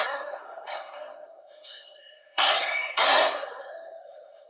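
Metal clanking and ringing as a sheet-metal funnel with shortened legs is set down and shifted on the steel top of a 20-gallon compressor tank. There are several clanks, the loudest at the start and twice about three seconds in, each ringing on with a bell-like tone.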